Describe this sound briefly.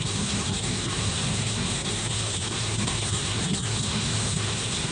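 Small rock waterfall splashing steadily into a garden koi pond, with a low steady hum underneath.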